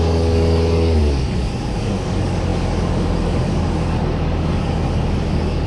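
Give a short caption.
Cessna 172S's four-cylinder Lycoming engine and propeller droning steadily in cruise, heard from inside the cockpit.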